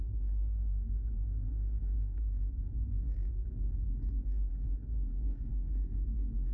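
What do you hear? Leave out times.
Car in motion, heard from inside the cabin: a steady, deep rumble of engine and road noise.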